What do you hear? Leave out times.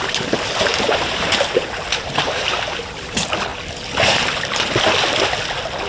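Elephants splashing and wallowing in a shallow waterhole: a steady wash of water sloshing, broken by many small splashes and drips.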